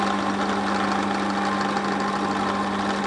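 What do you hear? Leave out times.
Metal lathe running with a steady hum while a 1/4-inch twist drill, fed from the tailstock, cuts into a spinning phosphor bronze bar, dry. The bronze is sticky and grabs the drill, and it heats quickly.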